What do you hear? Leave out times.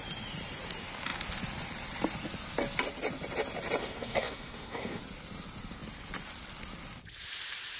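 Hot oil deep-frying potato lollipops in an iron kadai, sizzling and crackling with small clicks and scrapes of a steel spoon.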